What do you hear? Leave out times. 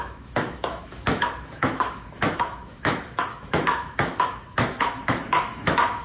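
Table tennis rally.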